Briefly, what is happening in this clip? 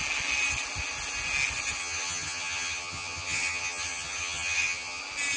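Dremel rotary tool with a thin cut-off disc running at speed, grinding a small notch into the inside edge of a gramophone's metal brake lever.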